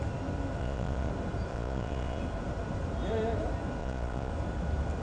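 Steady low rumble of background noise, with faint voices calling out now and then.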